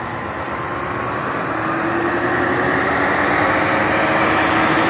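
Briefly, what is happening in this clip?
Motor vehicle running, growing steadily louder, with faint engine tones slowly rising in pitch.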